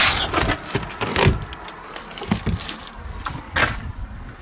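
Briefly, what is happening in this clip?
Gear being handled in the boot of an MPV: bags and shoes rustling, with a few short knocks.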